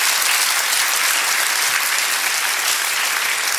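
Studio audience applauding steadily, the clapping a little softer near the end.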